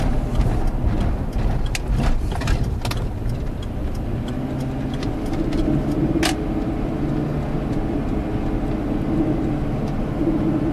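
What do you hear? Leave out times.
Ford F-150's 5.4-litre V8 pulling under load up a hill, heard from inside the cab.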